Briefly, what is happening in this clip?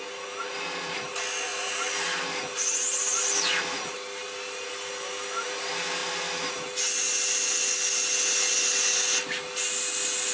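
Tormach CNC lathe running a cut.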